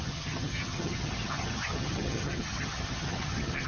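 Mallard ducklings and their mother calling: short high peeps scattered through, with one louder call near the end, over a steady low rumble.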